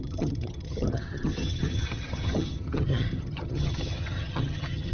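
Spinning reel being cranked to bring up a hooked lake trout, its gears whirring and clicking with each turn of the handle.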